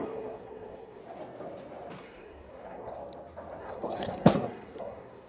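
A ten-pin bowling ball thuds onto the lane at the start and rolls, then crashes into the pins about four and a half seconds in, the loudest sound, over the steady din of a bowling alley.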